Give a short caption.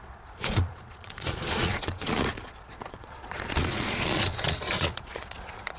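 Masking tape and masking paper being peeled off a shed vent and crumpled by hand, in irregular short bursts of tearing and rustling.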